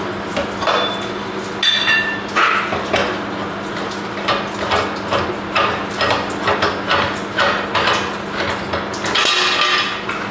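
Stainless steel brewery pipework being dismantled by hand: irregular metal clinks and knocks as pipe sections and RJT fittings are worked loose, some ringing briefly. A steady low hum sits underneath.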